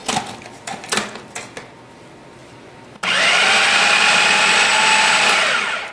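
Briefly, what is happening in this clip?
Plastic clicks and knocks as the food processor's lid and feed tube are fitted.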